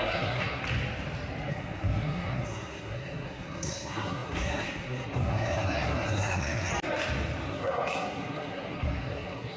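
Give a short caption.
Basketball game in an echoing gymnasium: the ball bouncing on the hardwood floor, with players and spectators calling out.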